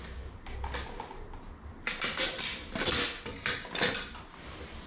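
Clicks and clatter of a metal caulking gun and hard plastic cat-flap parts being handled and set down on a tiled floor. A few light clicks come first, then a busier run of knocks about one and a half to four seconds in.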